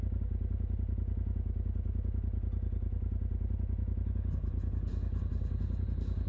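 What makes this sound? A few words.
UTV engine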